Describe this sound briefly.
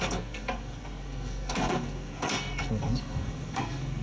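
Clicks and clacks from a portable butane cassette stove's gas canister compartment as its hinged cover is opened and shut and the canister is handled.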